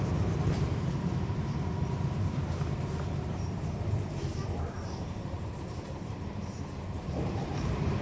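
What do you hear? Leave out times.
Cummins ISL9 diesel engine of a NABI 40-foot transit bus, heard from on board as a steady low rumble.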